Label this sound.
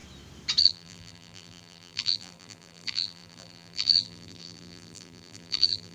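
munia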